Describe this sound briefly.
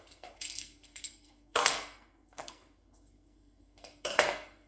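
Kitchen scissors cutting through a thin plastic PET water bottle, the plastic crackling and crinkling in a long run of short, irregular snips.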